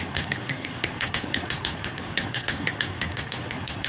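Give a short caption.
Hobby nippers snipping plastic model-kit parts off their runners.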